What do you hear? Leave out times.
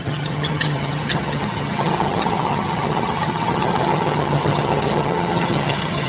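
Metalworking on steel: the sputtering crackle of stick arc welding and the steady hiss of a gas cutting torch, changing several times between tasks.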